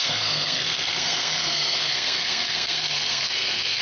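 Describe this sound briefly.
Hand metalwork on 1 mm steel plate.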